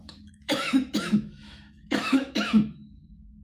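A man coughing, two short double coughs about a second and a half apart.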